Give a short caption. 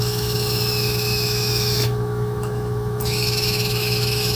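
Ibistek remote-controlled searchlight's motor whirring in several stops and starts.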